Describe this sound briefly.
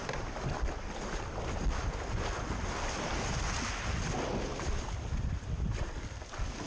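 Small waves breaking and washing up a shingle beach, with gusty wind rumbling on the microphone.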